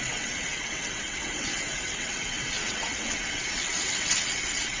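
Water-yam akara fritters frying in hot oil in a pan, a steady sizzle. A few light clicks of a metal spoon against the pan come in the second half as the fritters are turned.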